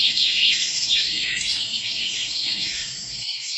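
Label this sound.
tractor engine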